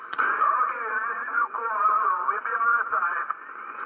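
A distant station's voice received on a Yaesu FT-840 HF transceiver, coming from its speaker thin and narrow-toned over a steady hiss of band noise. It is too garbled to make out words, and it stops shortly before the end.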